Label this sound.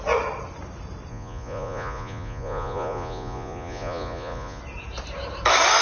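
chainsaw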